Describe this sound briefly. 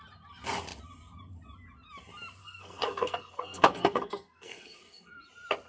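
Sharp knocks and clinks of stone on stone as ammonite fossils are split and handled, some in quick clusters and some single.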